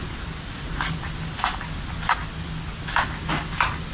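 Finger-pump spray bottle of leave-in hair repair spray giving about five short spritzes, misting the spray onto a comb.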